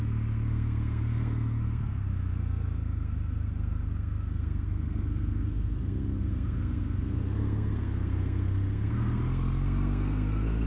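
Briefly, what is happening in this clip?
Motorcycle engine running under way.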